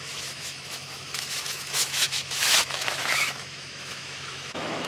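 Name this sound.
clothing rustle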